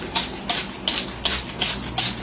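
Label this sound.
spray bottle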